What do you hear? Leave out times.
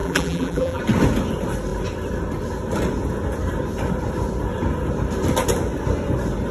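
Skateboard wheels rolling on concrete and ramps, a steady rumble broken by scattered sharp board clacks and knocks, in the reverberant hall of an indoor skatepark, with indistinct voices underneath.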